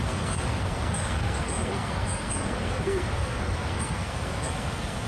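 Birds in trees: short, faint, high-pitched chirps repeating every half second or so over a steady low rumble, with a soft low call about three seconds in.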